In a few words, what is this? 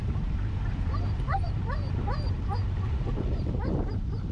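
dog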